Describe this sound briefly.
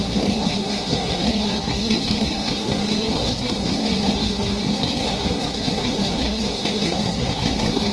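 South Bend lathe running steadily, its spindle turning a 5/8-inch end mill that is milling a V into a metal block held on an angle plate on the cross slide. The machine drones evenly with a steady high whine over it, at a spindle speed the machinist thinks may be a bit slow for this end mill.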